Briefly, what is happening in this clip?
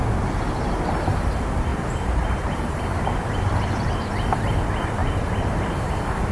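Steady outdoor background rumble, mostly low-pitched.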